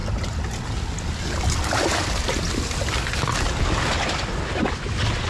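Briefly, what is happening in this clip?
Leaves and stems rustling and crackling as someone pushes through dense water hyacinth and shrubs at the water's edge, with some water sloshing and wind buffeting the microphone.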